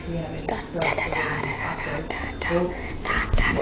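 A person whispering faintly, with a louder breathy rush near the end.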